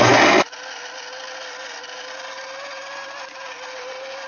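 De'Longhi electric coffee grinder grinding a two-shot dose of coffee beans: a loud burst of grinding for about the first half-second, then a steady motor whine.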